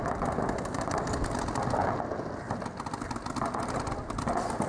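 Paintball markers firing rapidly during play, a dense stream of sharp pops from several guns at once.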